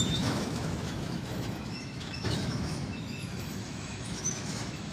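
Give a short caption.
Freight train of covered wagons rolling past close by.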